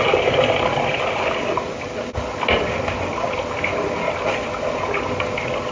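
Water poured into an enameled cast-iron Dutch oven over chopped vegetables, then sloshing as the pot is stirred with a metal spoon, with a single knock of the spoon about two and a half seconds in.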